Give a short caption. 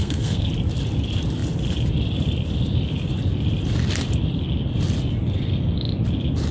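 Steady high-pitched chorus of insects chirring at dusk, over a low rumble, with scattered short crackles and rustles in leaf litter.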